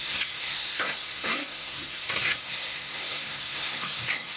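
Sliced young ginger and chilies sizzling in hot oil in a large wok, with a metal spatula scraping against the wok about five times as they are stir-fried.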